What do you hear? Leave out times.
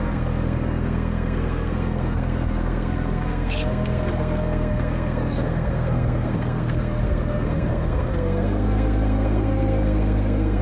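Forklift engine running as the machine drives across the yard, a steady engine note with a few light rattles.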